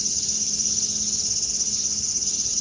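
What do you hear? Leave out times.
Steady, high-pitched shrilling of a summer insect chorus.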